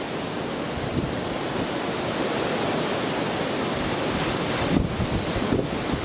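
Gale-force wind blowing across the microphone: a steady, loud rushing noise with low, gusty buffeting.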